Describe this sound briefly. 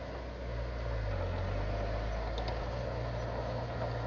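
Diesel engine of heavy earthmoving machinery running with a steady low drone.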